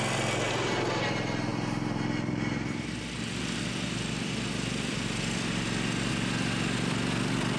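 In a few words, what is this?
lawn tractor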